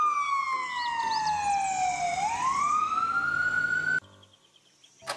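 Ambulance siren wailing: one slow sweep down and back up in pitch, cut off abruptly about four seconds in. A few light clicks follow near the end.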